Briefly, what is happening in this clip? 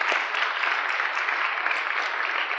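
A congregation applauding, many people clapping together.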